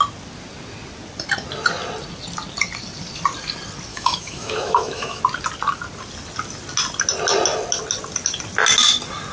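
A ramune soda bottle and a drinking glass being handled, with scattered small clinks and taps and soft liquid sounds as the fizzy yuzu soda is poured into the glass. Near the end there is one short, sharp burst, the loudest sound.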